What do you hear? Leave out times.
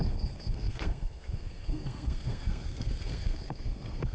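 Low rumble of wind and handling noise on the microphone from a bicycle ride on a rough path.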